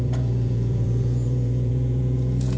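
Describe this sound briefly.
Mini excavator's diesel engine running steadily under load while it digs a narrow slit trench. Its note changes several times as the hydraulics work the arm and bucket.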